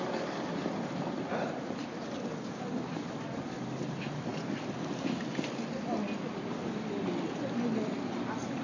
Französische Straße, Berlin, Deutschland - Start of the temporary car-free section
sitting in the first Parklet of the Project "autofreie Friedrichstraße", in front of Lafayette, sound of cars at the corner and people walking by; some bicycles passing by
13 November